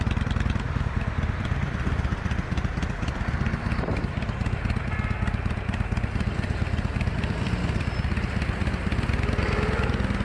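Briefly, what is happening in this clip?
Motorcycle engine running steadily at low revs.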